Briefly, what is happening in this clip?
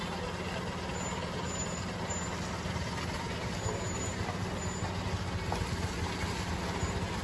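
A heavy vehicle's engine running steadily, a continuous low drone.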